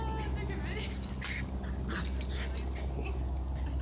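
A dog whining in high, wavering cries, with a sharp click about one and a half seconds in and a few short yips after.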